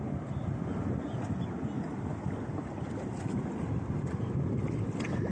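Steady rushing of wind on the microphone mixed with water washing around a kayak on open sea water, with no clear engine tone.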